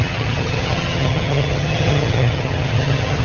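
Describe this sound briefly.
Steady low drone of armoured vehicles' diesel engines running on the track, level throughout.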